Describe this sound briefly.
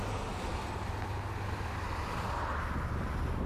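Boeing 747-400's four jet engines at takeoff power, a steady low roar as the airliner climbs out after takeoff.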